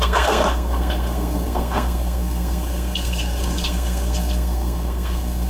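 A brief clink of a spoon, most of it about half a second in, over a steady low hum, followed by a few faint ticks.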